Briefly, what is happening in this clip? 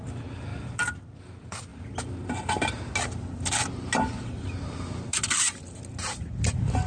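Mason's trowel scraping mortar and clinking against concrete blocks as blocks are laid, in quick, irregular strikes and scrapes.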